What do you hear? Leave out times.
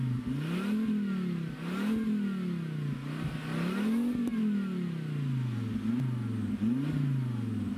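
Car engines with tuned aftermarket exhausts revved in repeated blips, each rising and falling in pitch.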